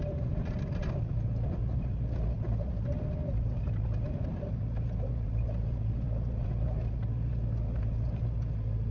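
Hitachi 14-tonne excavator running under load as it digs, a steady low diesel hum with a mid-pitched whine that comes and goes. The sound briefly drops out near the end.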